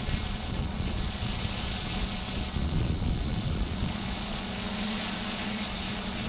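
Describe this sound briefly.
E-flite Blade mCP X micro RC helicopter in flight, heard from a keychain camera strapped to the airframe: its HP05 brushless main motor and dual tail motors give a steady, high-pitched whine over rotor noise, with small changes in pitch.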